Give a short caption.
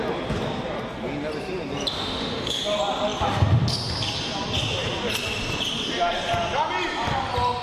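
Basketball bouncing on a hardwood gym floor during a game.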